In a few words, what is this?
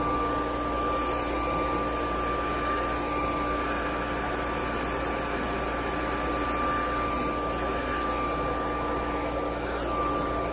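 hair dryer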